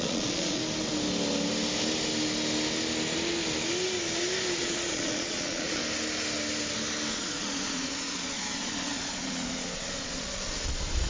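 Massey Ferguson 2805 diesel pulling tractor's engine running flat out under load on a pull, its pitch holding steady with slight wavers. A louder low rumble comes in near the end.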